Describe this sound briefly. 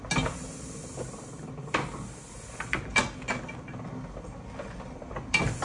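Chandler & Price platen letterpress running through its print cycles, its platen and roller mechanism clanking and clicking in a repeating rhythm.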